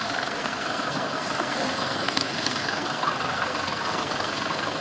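A 4x4 pickup truck driving slowly over a ploughed dirt field, its engine and tyres heard faintly as a steady even noise.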